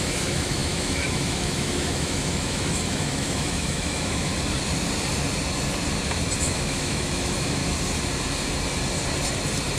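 Steady low rumble of an airliner's jet engines and cabin noise heard from inside the cabin while the plane taxis, engines at low taxi power with no spool-up.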